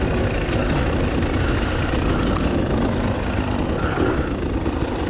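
KTM 300 XC TPI two-stroke dirt bike engine running steadily while riding over rough ground, mixed with wind and rattle noise on the bike-mounted or helmet microphone.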